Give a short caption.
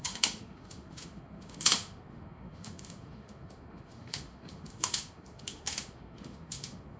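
A Jindo-mix dog gnawing a rib chew, its teeth cracking and crunching on it in irregular sharp clicks.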